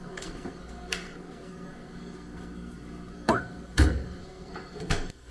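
Refrigerator door opened and a can taken from the door shelf: a steady low hum with a few light clicks, a short squeak, then a sharp knock about four seconds in and another knock just after five seconds.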